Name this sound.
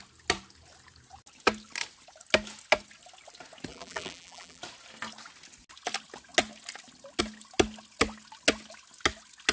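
knocking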